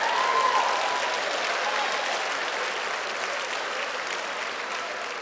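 Audience applauding, faint and slowly dying away.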